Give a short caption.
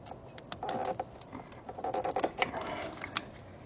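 Hand handling a plastic ignition coil and its wiring connector among rubber hoses on the engine.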